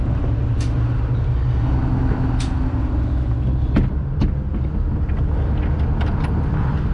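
A 1969 aluminum trawler's engine running steadily, a deep even drone, with a few sharp clicks and knocks, the loudest about three and a half seconds in.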